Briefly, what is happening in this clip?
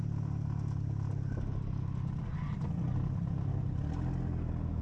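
Off-road vehicle engine running under changing throttle, its pitch rising and falling as it revs up and eases off.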